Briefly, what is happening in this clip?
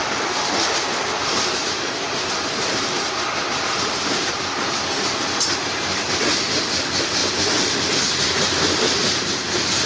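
Loaded Union Pacific coal train cars rolling past: a steady rumble with clickety-clack of wheels over the rail joints.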